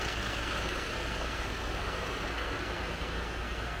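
Heavy vehicle's engine idling: a steady, unchanging low rumble with street noise over it.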